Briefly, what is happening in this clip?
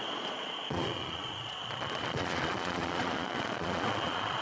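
Fireworks display.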